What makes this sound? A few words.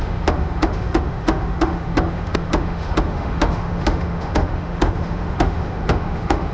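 cleaver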